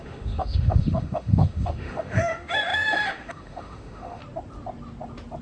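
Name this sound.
chicken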